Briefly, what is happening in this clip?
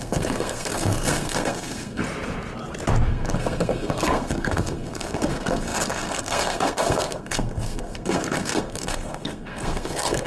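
Wrappers of Panini basketball card packs crinkling and tearing as hands handle and open them: a string of irregular sharp crackles and clicks.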